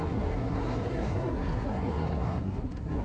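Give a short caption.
Off-road race truck's engine heard from inside the cockpit, revving up and down repeatedly as the driver accelerates and backs off.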